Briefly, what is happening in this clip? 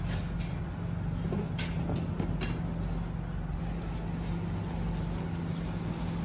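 Steady low hum of bakery machinery, with scattered sharp clanks of metal baking trays being handled and stacked.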